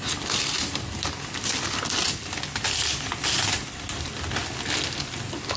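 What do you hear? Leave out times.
Kitchen scissors snipping through crisp cabbage leaves: irregular crunchy cuts, often two or three in quick succession, as pieces drop into the pan.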